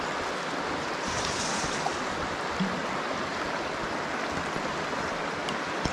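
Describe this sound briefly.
River current rushing steadily past in a shallow riffle.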